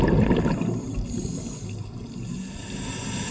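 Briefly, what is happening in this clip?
Scuba diver breathing through a regulator underwater.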